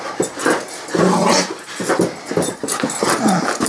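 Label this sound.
dog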